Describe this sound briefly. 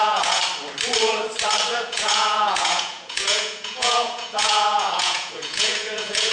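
A group of men singing together, keeping a steady beat with small wooden hand clappers.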